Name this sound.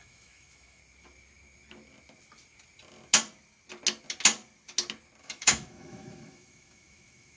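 sugar pouring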